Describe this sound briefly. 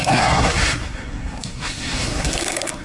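Fishing reel clicking and ratcheting while a hooked striped bass is fought on the rod.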